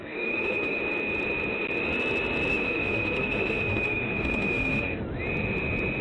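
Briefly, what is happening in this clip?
Twin 90 mm electric ducted fans of a Freewing F-15 model jet, heard close up from the airframe, whining at high throttle while the jet rolls along the runway.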